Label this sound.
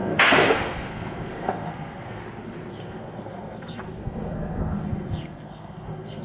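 helicopter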